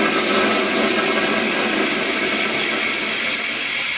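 Steam locomotive drawing slowly into a station platform, with a steady hiss of steam; faint voices join near the end.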